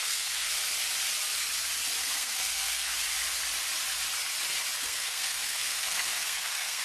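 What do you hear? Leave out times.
Seasoned chicken backs frying in a pan of very hot oil.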